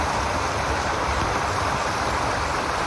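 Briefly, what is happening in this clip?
Small waterfall splashing down a rocky cascade into a pond.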